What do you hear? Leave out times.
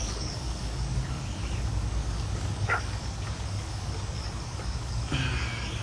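Riverside outdoor ambience.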